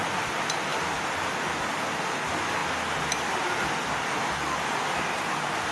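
Steady, even fan-like hiss of background noise, with a couple of faint light ticks.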